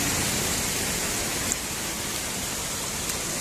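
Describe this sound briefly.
Muddy floodwater from an overflowing river rushing and churning across a road and swirling down into a drain opening.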